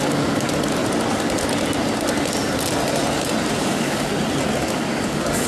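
Model train running along the layout's track: a steady clatter of wheels on rails with irregular sharp clicks.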